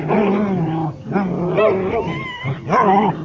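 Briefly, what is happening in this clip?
Dogs barking and growling in a run of short calls, with some whimpers and yips.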